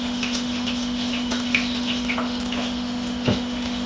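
Oil sizzling in a frying pan of deep-frying food, a steady hiss with scattered crackles and pops. A steady low hum runs underneath, and there is a single soft knock about three and a half seconds in.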